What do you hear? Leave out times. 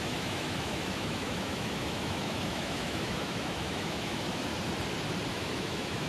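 Waterfall: a loud, steady rush of falling water that does not let up.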